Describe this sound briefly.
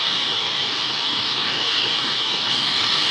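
Large vertical band saw running and ripping a rain tree log lengthwise: a loud, steady, even rushing noise from the blade and wood with no breaks.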